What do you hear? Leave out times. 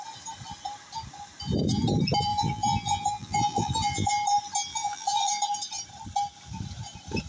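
Bullock-driven Persian wheel (rehat) turning: a steady, slightly wavering high squeal from its gearing.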